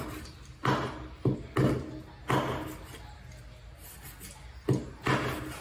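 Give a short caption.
Kitchen knife chopping pork into mince on a wooden cutting board.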